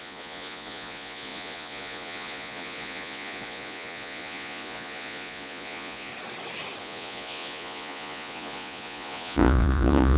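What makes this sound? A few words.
surf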